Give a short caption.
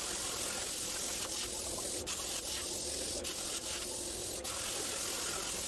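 CNC plasma cutter burning through steel plate: a steady hiss of air and arc. It is broken now and then by short stops and sharp clicks as the torch finishes one cut and pierces for the next.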